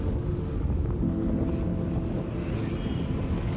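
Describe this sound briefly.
Wind buffeting the microphone over a steady vehicle rumble.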